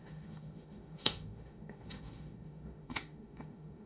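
Paper booklets, a printed card and tissue wrapping being handled: faint rustling broken by a few sharp snaps or taps, the loudest about a second in.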